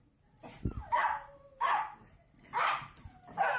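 Small dogs barking in play: about five short, sharp barks, roughly one a second, with a faint thin whine sliding down in pitch between them and a low thump about a second in.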